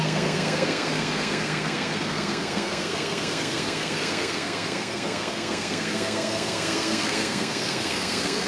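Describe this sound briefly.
Busy road traffic: motorbikes and cars passing continuously, their engines and tyres swelling and fading as each one goes by.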